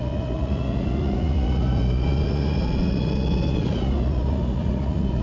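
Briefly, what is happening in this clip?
MAN Lion's City G articulated bus with a CNG engine and Voith automatic gearbox, idling steadily.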